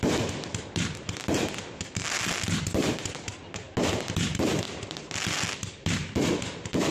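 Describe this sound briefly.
Fireworks display.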